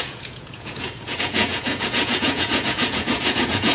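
Fast back-and-forth hand sanding of a hardened Kwik Wood epoxy putty patch on a wooden drawer corner, about five strokes a second, smoothing the repair flush with the wood. The strokes pause briefly just after the start and resume a little over a second in.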